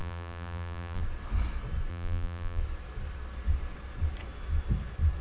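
Light clicks and dull knocks from small tools and parts being handled on a workbench, scattered and irregular, with a few sharper clicks.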